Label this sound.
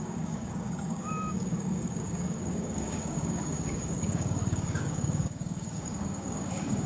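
animal call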